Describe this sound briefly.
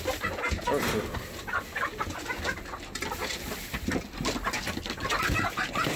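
Chickens clucking on and off, over rustling and knocking as bags of pine shavings are handled and the shavings spread on the coop floor.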